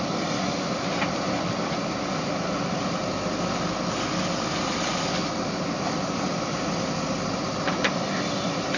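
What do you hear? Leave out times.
JCB 3DX backhoe loader's four-cylinder diesel engine running steadily under load while the backhoe digs wet soil.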